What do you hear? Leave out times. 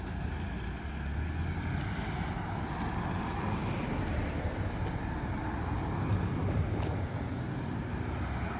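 Road traffic moving off after a railway level crossing reopens.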